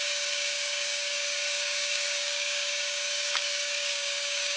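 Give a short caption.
Electric heat gun running, with a steady fan hiss and motor hum.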